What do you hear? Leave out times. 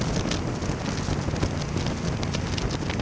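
Motorcycle engine running at a steady cruise under heavy wind rush on a helmet camera.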